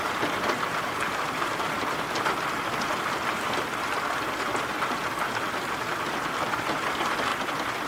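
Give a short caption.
Steady rain falling: an even, soft hiss with a few faint scattered drop taps.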